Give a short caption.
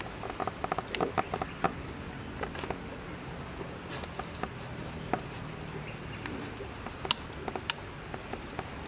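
A small stream running steadily, with scattered sharp clicks and knocks over it.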